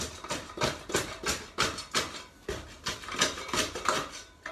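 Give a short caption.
Metal garden spade digging over stony soil in a raised bed.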